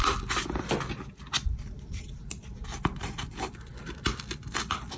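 Scissors punching and snipping through a cardboard disc to cut its center hole: a few sharp crunching snips at uneven intervals, the loudest just after the start.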